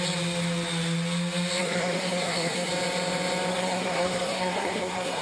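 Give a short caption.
Quadcopter electric motors and propellers droning in flight, heard from the camera mounted on the frame.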